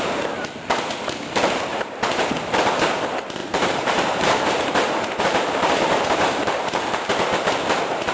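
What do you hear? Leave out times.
Diwali fireworks and firecrackers going off in dense, continuous crackling and popping.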